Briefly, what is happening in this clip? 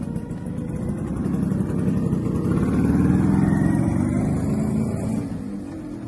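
1984 Vespa PX Sport scooter's two-stroke single-cylinder engine, fitted with a Giannelli exhaust, accelerating as it rides past.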